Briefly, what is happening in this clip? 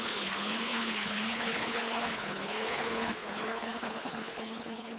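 Mercedes-Benz E-Class engine held at high revs during a burnout.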